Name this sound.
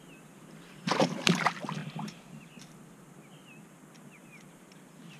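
fish splashing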